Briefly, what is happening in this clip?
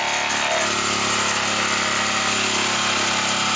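Small 212 cc OHV single-cylinder engine fitted with a GEET fuel processor, running steadily.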